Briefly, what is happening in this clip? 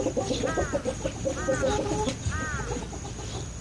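Hens clucking faintly in several separate bouts, with quiet stretches between them.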